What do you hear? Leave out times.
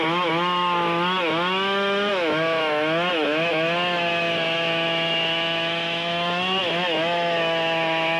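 Chainsaw engine running at high revs under load.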